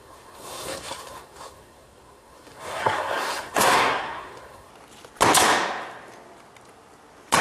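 Pneumatic roofing nailer firing three times, driving nails through an asphalt shingle into the deck. Each shot is a sharp crack with a short fading tail. The shots come about a second and a half to two seconds apart, the first about four seconds in.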